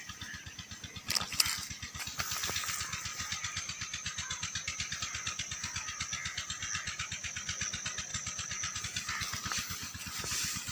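An engine running steadily at low speed, with an even putting beat of several pulses a second.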